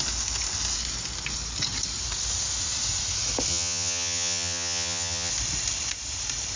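Bone-in ribeye steak, just flipped, sizzling on the grill grate over hot charcoal, with a steady hiss and a few faint crackles and pops.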